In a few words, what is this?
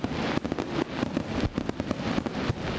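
fireworks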